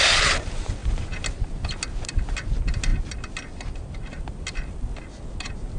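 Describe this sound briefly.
Scraping on ice in five noisy bursts.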